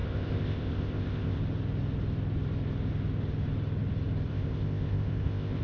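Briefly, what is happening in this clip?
Harley-Davidson Road Glide Special's Milwaukee-Eight 114 V-twin running through Vance & Hines Power Duals headers and Cobra Neighbor Hater slip-on mufflers, holding a steady, loud note while riding.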